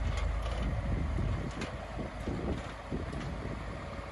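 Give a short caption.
Farm tractor engine running steadily as the tractor drives toward a hay bale.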